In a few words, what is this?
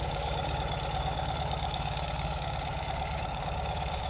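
motorcycle engine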